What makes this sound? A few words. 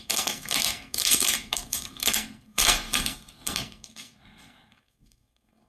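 card pack wrapper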